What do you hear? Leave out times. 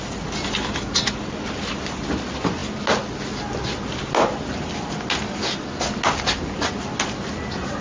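Hands slapping a ball of dough flat between the palms.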